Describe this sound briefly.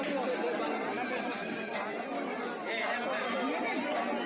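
Dense crowd of many people talking at once: a steady bustle of overlapping voices with no single speaker standing out.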